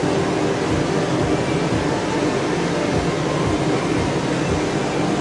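Glass studio equipment, the borosilicate furnace and glass lathe, running with a steady, loud roar and an uneven low throb about two or three times a second.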